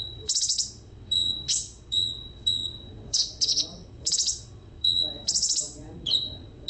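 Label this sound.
sunbird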